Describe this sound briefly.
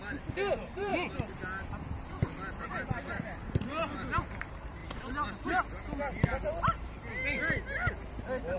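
Players' short shouts and calls overlapping during a small-sided football game, with the sharp thud of the ball being kicked now and then.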